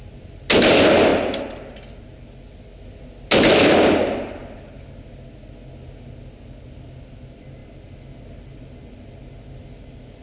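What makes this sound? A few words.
rifle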